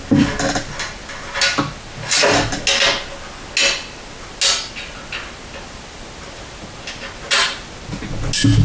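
Cordless impact driver driving bolts into a steel mower frame in short separate bursts, with a longer run near the end, among clinks and clanks of metal parts being handled.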